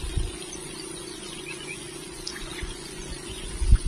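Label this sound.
bird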